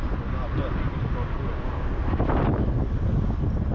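Wind rushing over the microphone and road noise from a moving vehicle, a steady low rumble throughout. About two and a half seconds in, a short swell of hiss, like traffic passing close by.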